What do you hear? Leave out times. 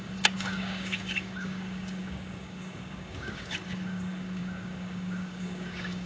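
Bow-mounted electric trolling motor humming steadily with a low, even pitch.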